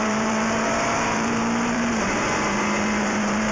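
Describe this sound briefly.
Renault Clio III Cup race car's 2.0-litre four-cylinder engine heard from inside the cabin, running hard at high revs. Its pitch stays mostly steady, with a few small steps and brief wavers.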